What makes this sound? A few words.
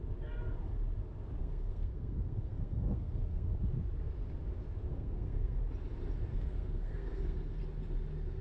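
bicycle bell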